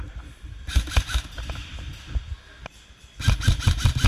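Airsoft guns firing rapid full-auto bursts: a short burst about a second in, then a longer, louder burst starting near the end.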